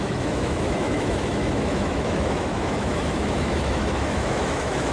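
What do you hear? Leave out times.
Westbound freight train of auto rack cars rolling past close by: a loud, steady rush and rumble of steel wheels on rail, with a faint high wheel squeal running through it.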